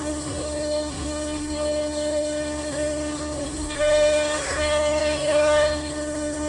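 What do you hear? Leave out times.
CNC router spindle with a small carbide end mill, making a light finishing pass in plywood: a steady machine whine, with the vacuum hold-down pump running.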